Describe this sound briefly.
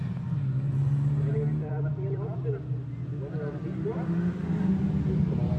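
Engines of a small pack of saloon race cars accelerating away at a race start and running round the oval.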